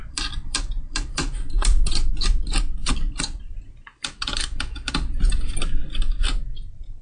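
A screwdriver undoing the screws of a laptop's CPU heatsink: irregular sharp clicks, a few a second, with a short pause about three and a half seconds in, over a low hum.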